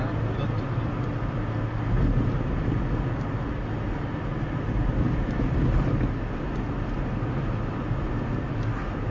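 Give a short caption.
Car driving at highway speed heard from inside the cabin: a steady low engine drone with road and tyre noise.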